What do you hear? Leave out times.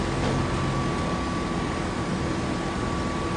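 Forklift engine running close by over a steady machinery hum.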